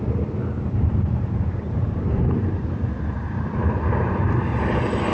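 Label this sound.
RC airplane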